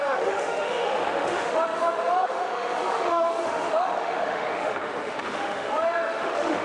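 Several voices calling out around a kickboxing ring, echoing in a large sports hall, with a few dull thuds of gloved punches and kicks landing.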